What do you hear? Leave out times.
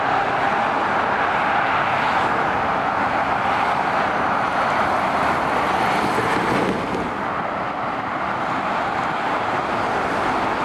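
Steady motorway traffic of lorries and cars passing: a continuous rush of tyres and engines.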